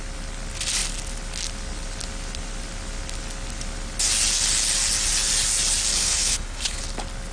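Electrical hiss of an electrotherapy sponge electrode: a faint steady hiss with a few sharp clicks, swelling into a louder hiss for about two seconds midway, then one more click near the end. It is the sound of current passing as the wet-sponge electrode is pressed to bare skin.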